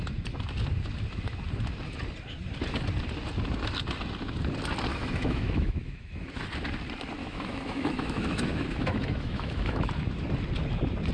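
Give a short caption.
Mountain bike descending a dirt flow trail at speed: wind buffets the microphone over the tyres rolling on dirt, with scattered clicks and rattles from the bike.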